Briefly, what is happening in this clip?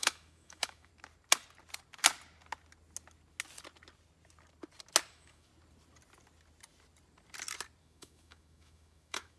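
Bushmaster AR-15 rifle fired in irregular single shots that never run into a bump-fire string, with sharp metallic clicks of the action between them.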